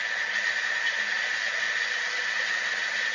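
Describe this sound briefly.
Thermomix food processor running steadily at speed 4, blending the green tapenade, with one strong high tone.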